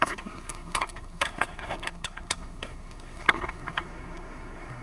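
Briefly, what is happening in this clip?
Sharp, irregular clicks as metal test-probe tips, carrying current from a computer power supply, tap on and off the ends of a AAA battery.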